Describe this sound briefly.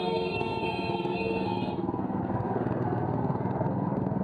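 Motorcycle running on the move, its engine rumble mixed with wind noise.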